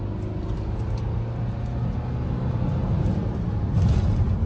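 Car engine accelerating in Sport mode, heard from inside the cabin: the engine note rises in pitch and grows louder over road rumble, with a louder surge about four seconds in.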